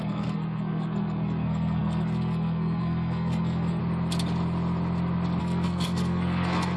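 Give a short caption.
Mazda RX-7's naturally aspirated 13B twin-rotor rotary engine at a steady cruise through headers and straight pipes, heard from inside the cabin: an even, unchanging low drone. A few light clicks are scattered through it.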